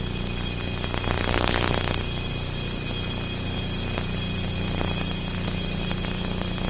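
Steady tape hiss and hum from a second-generation VHS dub, with a thin high whine held above it. A few faint clicks, and a brief crackle about a second in.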